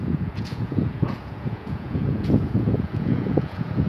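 Gusts of wind buffeting the microphone, loud and uneven, over the low rumble of an Amtrak Acela Express train still some way off and approaching slowly.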